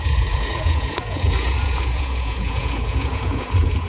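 1/10-scale RC rock crawler's electric motor and gearbox whirring and rattling as it crawls over gravel, under a low uneven rumble, with one sharp click about a second in.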